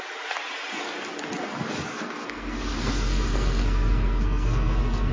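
Low, steady rumble of wind buffeting the microphone as the camera moves, setting in about halfway through, after a faint click near the start.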